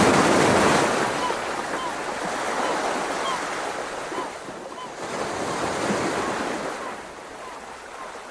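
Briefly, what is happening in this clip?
Sea waves washing in swells.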